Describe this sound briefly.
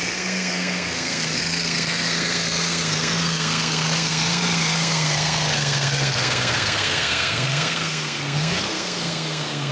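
Turbocharged pulling tractor's engine at full throttle, its note slowly sinking as the sled's load builds.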